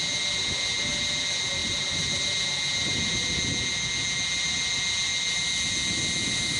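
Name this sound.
model helicopter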